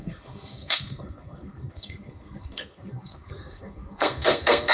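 Close-up eating sounds of fish curry and rice: scattered small wet mouth clicks, then a quick run of four or five loud smacks about four seconds in.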